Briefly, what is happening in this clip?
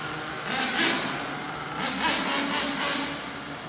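Nitro glow engine of a Kyosho Inferno NEO ST 3.0 RC truggy running as the car is driven, its pitch rising and falling as the throttle is worked, with several loud bursts of hard acceleration.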